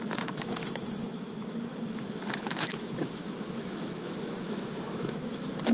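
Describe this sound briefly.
Honey bees buzzing around an open hive.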